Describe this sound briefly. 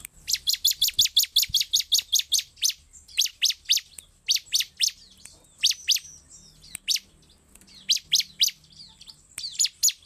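Bar-winged prinia (ciblek) singing.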